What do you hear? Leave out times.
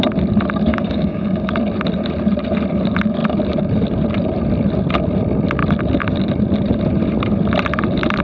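Cyclocross bike rattling over bumpy grass at race speed, with frequent small knocks and clicks over a steady rush of wind on the action camera's microphone.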